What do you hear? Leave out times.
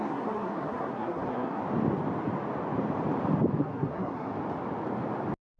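Steady wind noise on the microphone over distant traffic.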